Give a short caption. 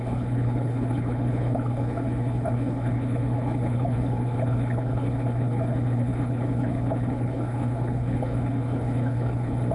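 Steady low hum of a reef aquarium's water pump, heard through the water of the tank, with a few faint clicks.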